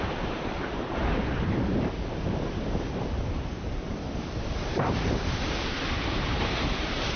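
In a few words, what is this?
ocean waves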